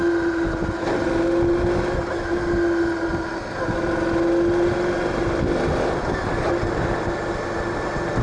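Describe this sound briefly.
Cruiser motorcycle engine running under way on a ride, its note rising and falling a few times with the throttle, with low wind rumble on the microphone.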